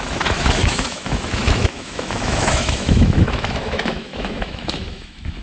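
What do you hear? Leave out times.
Mountain bikes riding over a rough, rocky dirt trail: tyres crunching over dirt and stones, with repeated knocks and rattles as the bikes hit rocks and roots.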